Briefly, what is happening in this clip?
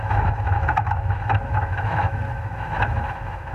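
Off-road 4x4 driving along a rutted dirt track, heard from a camera on its bonnet: a steady low engine rumble with wind on the microphone, and frequent knocks and rattles as it jolts over bumps.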